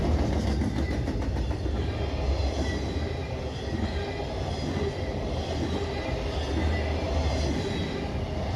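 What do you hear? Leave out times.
Norfolk Southern intermodal freight train's double-stack and trailer cars rolling past close by: a steady, loud rumble and clatter of steel wheels on the rails.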